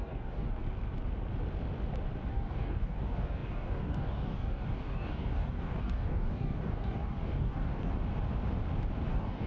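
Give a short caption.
Steady wind rush on the microphone over a Honda ADV 160 scooter's single-cylinder engine cruising at road speed.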